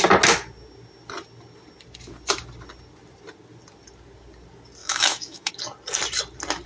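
A person biting into and chewing a raw lemon cucumber: a loud crunch just after the start, then a run of crisp chewing crackles from about five seconds in, the flesh firm and crispy.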